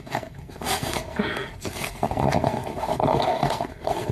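A cardboard Funko Mystery Minis blind box being opened by hand: irregular rustling and crinkling as the flaps are worked open and a paper insert is pulled out, with a sharp snap of card about three and a half seconds in.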